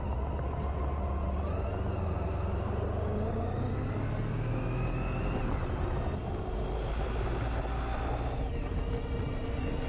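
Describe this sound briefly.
Motorcycle riding at speed on a motorway, recorded on board: steady engine, wind and road rumble.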